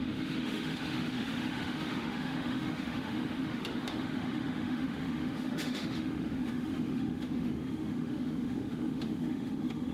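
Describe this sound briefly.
Gas wok burner running loud and steady under a wok of hot oil where rice is being deep-fried into crispy rice.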